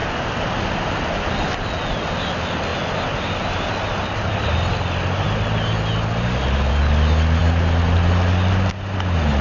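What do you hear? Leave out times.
A steady outdoor rush of wind and gentle surf.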